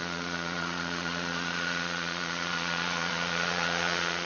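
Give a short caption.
Ventrac compact tractor driving an ET200 turbine-style blower, blasting leaves: a steady engine hum under a loud rush of air and a steady high whine.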